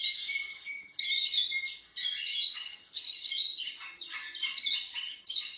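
A group of birds calling together: a dense, continuous run of short, harsh chattering calls and chirps, with a thin steady high note beneath them for the first two seconds.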